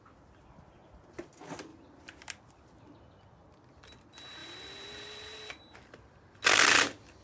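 Cordless drill-driver with a T30 Torx bit running a captive bolt into a high pressure fuel pump housing: after a few small handling clicks, the driver whines steadily for about a second and a half, its pitch rising a little, then gives a loud, noisy burst of about half a second near the end.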